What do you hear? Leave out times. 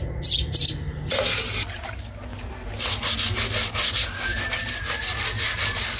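A stiff plastic-bristled brush scrubs a pedestal fan's metal motor housing in soapy water.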